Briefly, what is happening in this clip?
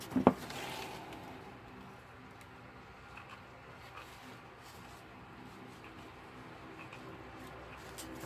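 Hands handling craft materials on a table.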